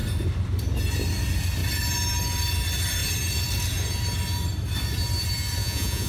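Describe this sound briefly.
Freight cars rolling past.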